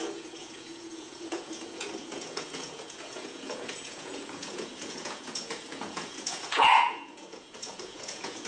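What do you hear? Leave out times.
Weasel ball toy's small motor whirring with light rattles as it rolls about a wooden floor.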